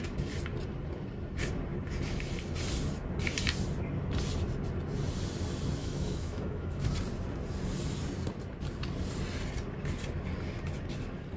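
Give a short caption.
Origami paper being folded by hand: faint, uneven rustling and rubbing as fingers slide over the paper and press creases.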